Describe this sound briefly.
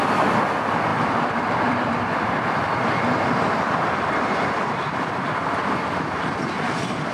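BNSF diesel-electric locomotives, among them an EMD SD70ACe, rolling slowly past with their engines running.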